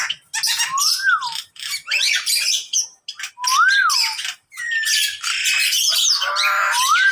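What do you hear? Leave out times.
A mixed flock of caged aviary birds, parakeets and lovebirds among them, calling together in a dense chatter of chirps and squawks.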